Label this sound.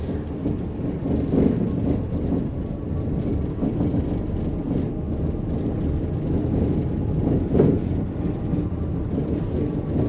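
van on cobblestones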